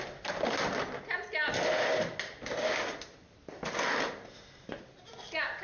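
Indistinct voices in short bursts, without clear words, mixed with noisy handling sounds.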